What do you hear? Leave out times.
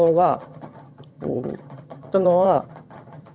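A man speaking Burmese in short phrases with pauses between them, over a steady low hum.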